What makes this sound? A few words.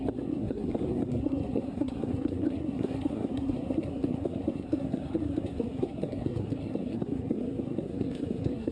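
dirt bike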